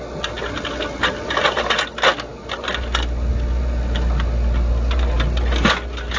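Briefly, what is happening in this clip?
Mini excavator's diesel engine running and working harder at times while the bucket digs into a tree stump's roots in dirt, with many sharp clanks, knocks and cracks from the bucket, soil and roots.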